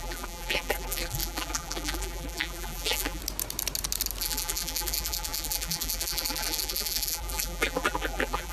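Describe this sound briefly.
Close-up ASMR clicking from a metal eyelash curler handled right at the microphone, mixed with soft mouth sounds.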